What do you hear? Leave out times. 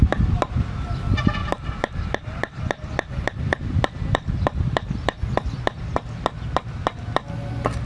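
Meat cleaver chopping raw pork on a round wooden chopping board.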